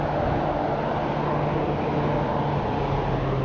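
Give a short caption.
A steady engine hum over continuous outdoor background noise.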